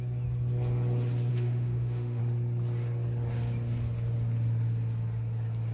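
A small motor running at a steady pitch, a low even drone that does not change.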